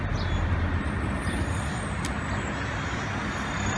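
Steady street traffic noise: an even low rumble of road vehicles with no distinct events.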